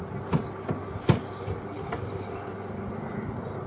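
AgustaWestland AW109SP twin-engine helicopter flying past at a distance, a steady drone of turbines and rotor. Two sharp knocks come about half a second and just over a second in.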